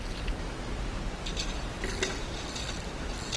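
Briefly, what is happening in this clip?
Spinning reel being cranked to retrieve a lure: irregular short clicks and gear noise from the reel, over a low rumble of wind on the microphone.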